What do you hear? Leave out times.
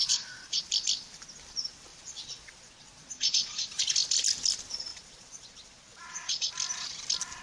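House martins calling: scattered short, high chirps and twitters.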